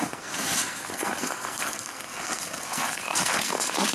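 Footsteps crunching through packed snow at a steady walking pace.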